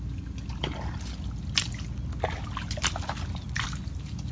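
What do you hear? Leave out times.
Bare feet squelching through wet mangrove mud, an irregular string of short wet sucking clicks over a steady low rumble.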